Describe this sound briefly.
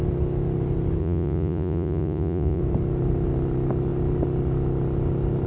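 Ducati Scrambler Nightshift's air-cooled L-twin running through a Zard Zuma Euro5 slip-on exhaust on the move.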